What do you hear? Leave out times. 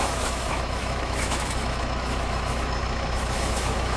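John Deere backhoe's diesel engine idling steadily.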